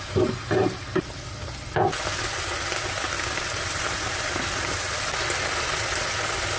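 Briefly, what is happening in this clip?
Minced meat and chopped onion sizzling in a non-stick frying pan, with a steady hiss. A wooden spatula scrapes and knocks against the pan in two bouts of stirring.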